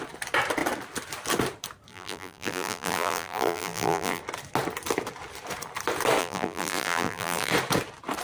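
White plastic mailer bag crinkling and rustling in irregular bursts as it is handled and pulled at to get it open, with some tearing.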